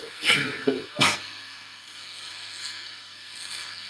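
A man laughing: three short bursts of laughter in the first second and a half, then quieter.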